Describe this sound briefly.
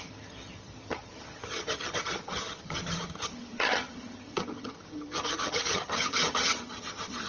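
Soft pastel and conté being stroked and rubbed across the paper of a drawing.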